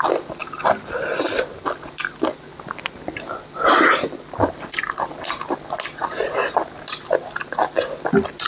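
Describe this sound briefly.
Close-miked eating of chicken curry with rice: steady chewing with many quick wet mouth clicks, lip smacks and small crunches.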